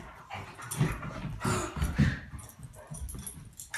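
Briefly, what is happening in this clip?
A Great Dane puppy and a Komondor play fighting: a string of short, irregular yips and whines over the scuffle of their paws and bodies.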